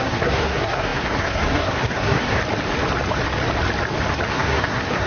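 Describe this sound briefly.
Steady rushing noise of running water, even and unbroken.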